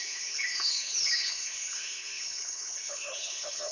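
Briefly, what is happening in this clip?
Birds singing and calling over a steady high insect drone, with sweeping whistled notes and repeated chirps.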